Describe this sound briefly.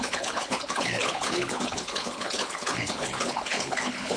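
Chickens clucking among other farmyard animal calls, likely the pigs in the pen, with scattered knocks and clatter as buckets of feed are tipped into a concrete pig pen.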